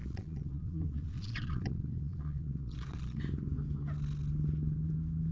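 Domestic cat purring close to the microphone, a steady low hum, while being stroked, with soft rustles of a hand moving through its fur a few times.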